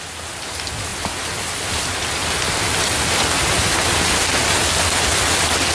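Steady rain-like hiss fading in at the start of a track, growing steadily louder, with a few faint sharp ticks standing out.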